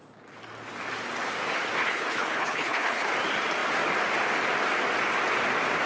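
Large audience applauding, the clapping swelling over the first couple of seconds and then holding steady and dense.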